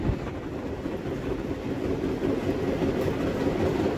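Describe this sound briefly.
Train running on rails, with the rumble and clickety-clack of wheels over the track.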